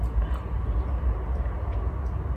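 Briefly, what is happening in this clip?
Eating sounds: a metal fork clicking and scraping against a plastic tub.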